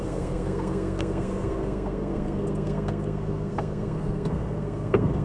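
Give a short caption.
VW Crafter camper van's engine running steadily at low speed, heard from inside the cab, with scattered light clicks and ticks.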